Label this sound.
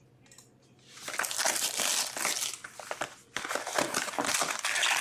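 plastic wrapper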